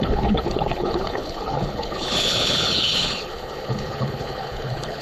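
A scuba diver breathing through a regulator underwater: crackling exhaled bubbles at first, then a hissing inhale about two seconds in, lasting just over a second, followed by quieter bubbling.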